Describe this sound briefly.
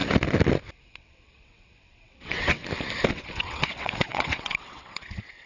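Water rushing and splashing around a camera riding a water slide.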